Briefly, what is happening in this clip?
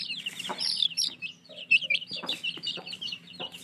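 A brood of Aseel chicks peeping nonstop, many short high cheeps overlapping.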